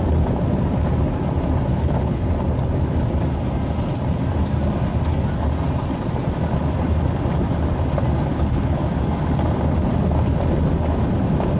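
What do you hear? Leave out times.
Car driving on an unsealed gravel road, heard from inside the cabin: a steady low rumble of engine and tyres on the gravel.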